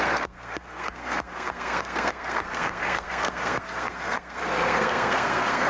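Audience applauding. About half a second in, the dense applause thins to a run of sharp, evenly spaced strokes, about three a second. Full applause returns about four and a half seconds in.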